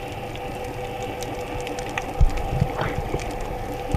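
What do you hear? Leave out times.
Muffled underwater ambience heard through an action camera's waterproof housing: a steady hum with scattered faint clicks and crackles. A couple of knocks come through.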